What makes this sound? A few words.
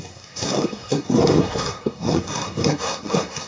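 hand saw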